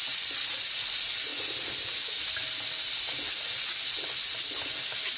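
Soft, irregular strokes of a plastic whisk stirring an oil-and-vinegar dressing in a stainless steel bowl, faint under a constant high hiss.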